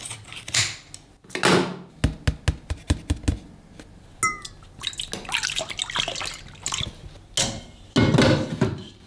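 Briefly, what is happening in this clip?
Scattered clicks, taps and knocks of kitchen items being handled.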